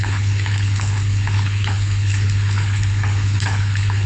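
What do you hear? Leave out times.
Wooden chopsticks stirring and lifting instant noodles in a pot of boiling water, with irregular light clicks of the chopsticks against the aluminium pot over a bubbling hiss. A steady low hum runs underneath.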